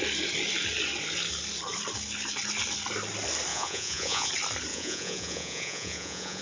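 Water running from a garden hose nozzle into a plastic bucket, filling it to cover chicken feed for fermenting. The steady hiss of the running water fades slightly toward the end.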